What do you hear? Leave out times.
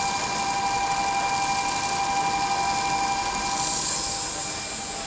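Soybean extrusion and screw oil-press line running steadily, with motor and screw machinery whining over a constant mechanical hiss.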